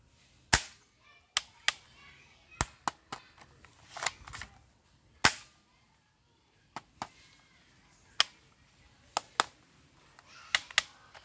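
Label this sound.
toy gun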